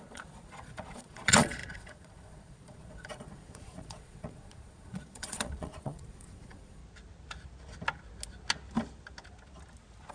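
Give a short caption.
Spade connectors being pulled off and pushed onto the terminals of a refrigerator compressor's wiring block by hand: scattered small clicks and scrapes.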